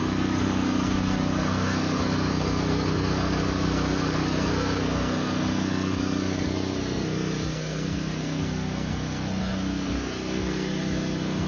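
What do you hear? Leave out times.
Extreme ET4000 4000-watt inverter gas generator running steadily, a loud even engine drone that reads about 84 dB on a meter six metres away.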